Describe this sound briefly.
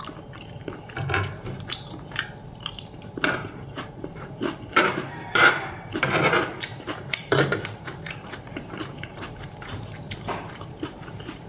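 Close-up eating sounds: a person chewing and crunching food, with a metal spoon and fork clinking and scraping on a tray. The sounds come in irregular clusters of short crunches and clicks.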